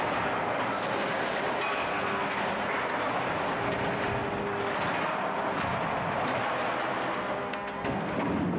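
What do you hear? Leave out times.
A hydraulic concrete crusher on a demolition excavator chewing into a reinforced concrete slab: crunching and cracking concrete and scraping rebar over the steady running of the machine's engine and hydraulics.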